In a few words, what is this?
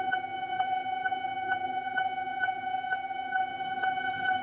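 crossing bell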